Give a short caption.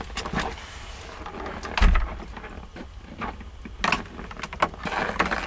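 Things being handled: scattered clicks, knocks and rustling.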